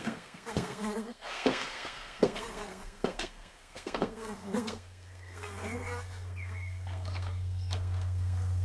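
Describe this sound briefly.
Flies buzzing in short passes that waver in pitch, several of them starting with a faint click.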